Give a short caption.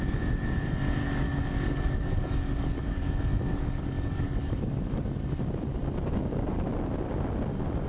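Ski boat's motor running steadily under way, with a heavy rush of wind and water.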